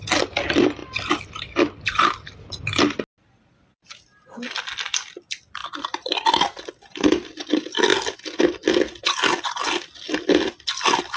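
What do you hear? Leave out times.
Thin sheets of clear ice being bitten and chewed close to the mouth.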